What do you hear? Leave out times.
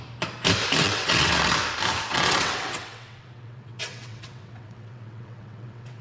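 Cordless power tool with a 14 mm socket zipping a bolt off a truck's air cleaner mounting: a few short clicks.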